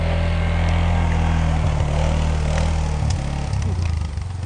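ATV (quad bike) engine running steadily, a low even hum that holds throughout.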